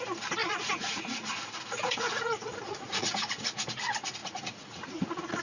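Chipboard furniture panels being handled during cabinet assembly: scraping and rubbing with scattered knocks, with indistinct voices underneath.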